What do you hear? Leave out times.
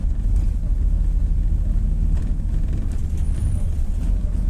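Cabin sound of a MAZ-206 city bus under way: steady engine and road rumble with a few short rattles.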